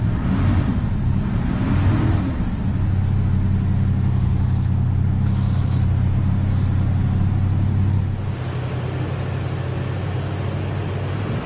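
A 1968 Chevrolet Impala's 307 small-block V8 idles steadily just after start-up on freshly fitted drive belts, with no belt chirp: the belts are snug. It gets a little quieter about eight and a half seconds in.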